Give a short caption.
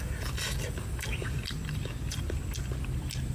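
Someone eating: wooden chopsticks clicking and scraping against a coconut-shell bowl, with chewing.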